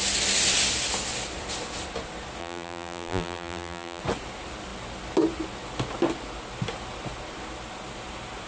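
Hand handling folded denim jeans: a brief rustle of cloth, then a handful of short knocks and taps, the loudest about five seconds in, as the jeans are set down on a cloth-covered surface.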